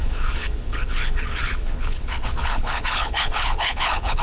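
Fine metal tip of a squeeze glue bottle dragging and scratching across paper as glue is laid along the edge, a run of short, soft scratchy strokes.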